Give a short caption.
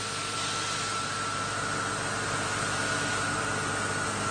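1994 Ingersoll-Rand T3W water-well drill rig running steadily.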